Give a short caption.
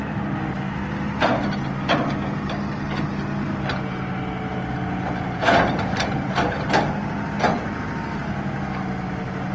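Hitachi EX200 long-reach excavator's diesel engine running steadily, with a hydraulic whine that rises and falls as the long arm and bucket move.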